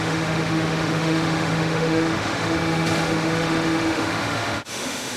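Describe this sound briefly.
Heavy construction machinery engines running steadily, with a steady mechanical drone and noise.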